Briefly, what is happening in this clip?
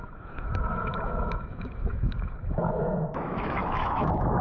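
Muffled underwater sound of a freediver swimming over reef: gurgling and sloshing with sharp knocks and clicks.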